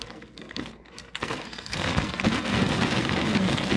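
A zip-lock plastic bag of crabapples and salt being shaken. A few crinkles at first, then from about a second and a half in a dense, loud rattling clatter of the small hard fruit tumbling inside the bag.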